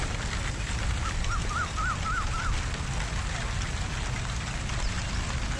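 A bird calling a quick run of about six short chirps, starting about half a second in, over a steady low outdoor rumble.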